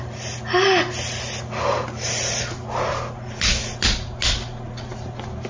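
A woman gasping and whimpering with short falling cries, then breathing hard while bracing to pull a hard-wax strip off her leg. Three sharp taps come close together about three and a half seconds in.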